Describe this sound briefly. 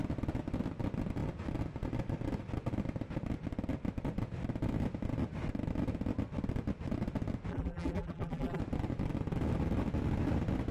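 Kerala temple-festival fireworks (vedikkettu) going off in a continuous barrage: loud explosions packed so close together they run into one unbroken rapid-fire din.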